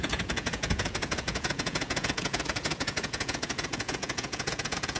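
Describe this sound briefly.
Miniature live-steam locomotive working hard to get moving: a fast, even chatter of exhaust beats over a steady hiss of steam.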